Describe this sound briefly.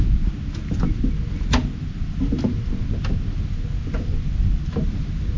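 Steady low rumble with scattered sharp clicks and ticks at irregular intervals.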